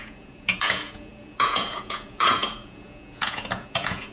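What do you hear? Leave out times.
Metal fork clinking and tapping against a glass baking dish and a plate in about a dozen irregular sharp strikes, each with a short ring, as biscuits are dipped in milk and laid in the dish.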